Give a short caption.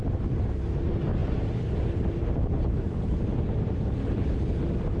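Wind buffeting the microphone over the rush of water and the steady hum of a fishing boat's engine as the boat runs at speed across calm sea.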